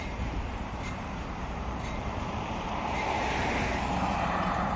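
Articulated tram rolling along street tracks: a steady rumble with faint clicks from the wheels. A passing car swells louder around three to four seconds in.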